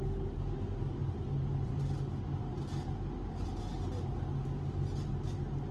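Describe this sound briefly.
LA Metro E Line light rail train heard from inside the car while running along the track: a steady rumble of wheels on rail, with scattered light clicks and rattles and a faint whine.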